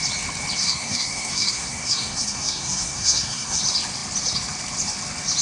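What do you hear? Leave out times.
Water bubbling and trickling steadily into a pond from an inflow.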